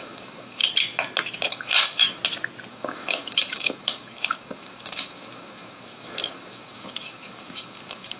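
A run of small, sharp clicks and crackles close to the microphone, busiest in the first half and thinning to faint ticks toward the end.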